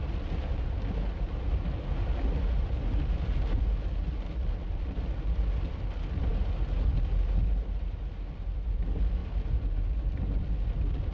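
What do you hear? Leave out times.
Car driving on wet streets in heavy rain, heard from inside the cabin: a steady low rumble of engine and tyres with rain on the car.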